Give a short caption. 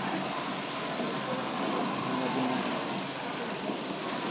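Diesel engine of an Escort F17 Farana pick-and-carry crane running steadily.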